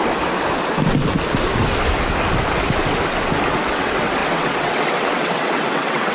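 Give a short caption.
Mountain trout stream running over a rock ledge: a steady rush of flowing water.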